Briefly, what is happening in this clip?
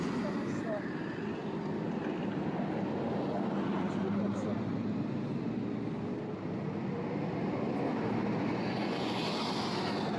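City street traffic at an intersection: vehicles passing one after another, each swelling and fading, including a city bus pulling by close.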